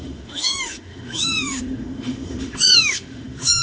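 A newborn kitten meowing while held in a hand: four high, thin calls, each rising and falling in pitch, about one every second.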